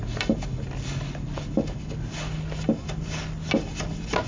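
Wooden knocks and rubbing from weaving a rebozo on a hand loom as the shuttle is passed through the shed and the weft is packed down with the wooden sword. The knocks come about once a second and get quicker near the end.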